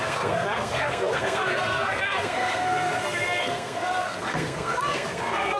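Background chatter of a crowd: several overlapping distant voices talking and calling out, with no single loud event.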